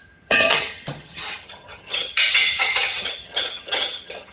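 Hollow mild-steel square tube clanking against the steel vise of an Evolution Rage 2 chop saw as it is set in and clamped, with the saw not running: one sharp clank about half a second in, then a run of lighter metallic clinks and rattles.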